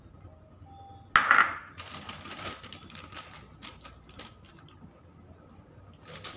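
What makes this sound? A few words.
plastic packet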